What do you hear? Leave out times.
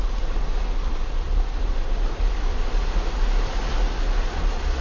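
Vehicle engine rumbling low and steady while the tyres churn through water on a flooded dirt trail.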